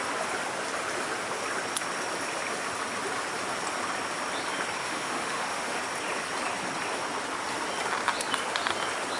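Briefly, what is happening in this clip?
Shallow stream water running and trickling steadily over rocks.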